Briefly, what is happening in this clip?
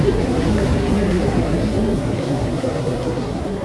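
Ocean surf and wind.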